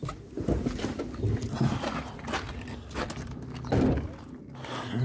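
Someone climbing out of a car, with scattered knocks and rustling, then a car door slammed shut about four seconds in, the loudest sound. Footsteps on gravel follow.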